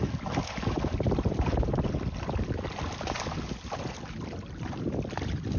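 Water splashing and running through the mesh of a fishing trap net as it is hauled up, with fish thrashing inside. The splashing grows louder near the end.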